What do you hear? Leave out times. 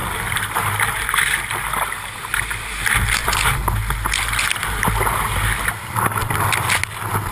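Whitewater rapids rushing and crashing around a creek kayak, with repeated splashes from waves and paddle strokes over a low, swelling rumble of the current.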